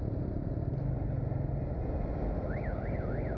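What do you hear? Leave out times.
A small motorcycle's engine running steadily beneath the rider, with wind and road noise and the hum of surrounding traffic.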